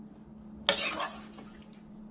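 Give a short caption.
A serving utensil clinking and knocking against a plate while stir-fried pork liver is heaped onto it.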